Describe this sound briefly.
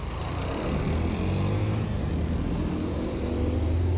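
Street traffic dominated by a nearby motor vehicle engine speeding up.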